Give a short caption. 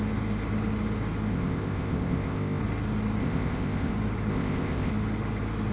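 Mini excavator's diesel engine running steadily, a low drone that pulses evenly.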